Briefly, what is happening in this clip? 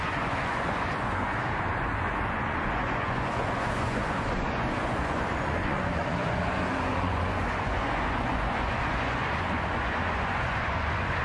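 Steady road traffic noise of cars running along a freeway, with a low engine hum underneath.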